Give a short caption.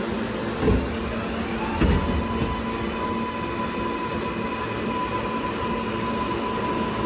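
Bombardier R143 subway car heard from inside, accelerating.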